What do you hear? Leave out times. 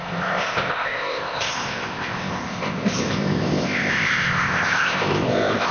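Rally cars driven hard on a tarmac stage: engine revs climbing and dropping again and again through the gears.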